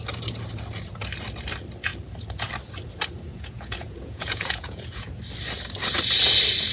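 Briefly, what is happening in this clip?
Close-up chewing of a crispy breaded chicken sandwich: moist crunchy bites and mouth sounds, with a few louder crunchy bursts spread through.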